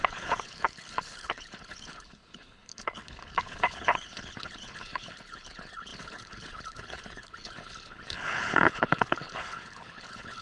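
Spinning reel on a jigging rod being wound while fighting a hooked yellowtail-type fish, with irregular clicks and knocks from the reel and rod. A little before eight and a half seconds in comes a quick run of about six clicks.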